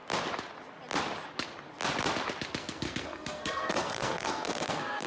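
Fireworks display: aerial shells bursting with sharp bangs, a few spaced ones at first, then a rapid, dense volley of bangs from about two seconds in.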